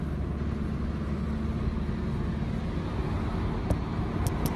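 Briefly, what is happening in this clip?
Steady road and wind noise inside a small sedan's cabin at motorway speed, picked up close to the side window: a low drone of engine and tyres under a light rush of wind. Only a little wind noise comes past the door seal, which has been reinforced with an added weatherstrip.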